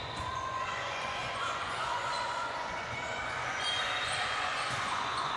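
Indoor volleyball rally in a large, echoing sports hall: the ball is served and struck back and forth over a background of spectators' and players' voices, which grow a little louder in the second half.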